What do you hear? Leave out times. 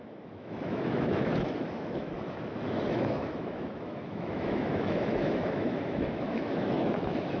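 Whitewater rapids rushing and splashing over the bow of an inflatable kayak as it runs through them.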